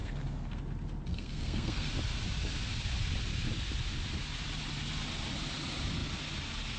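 Heavy diesel engine, most likely the excavator's, running steadily with a constant hiss that grows stronger about one and a half seconds in.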